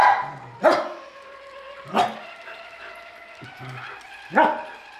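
A corgi barking: four sharp barks, spaced unevenly over a few seconds.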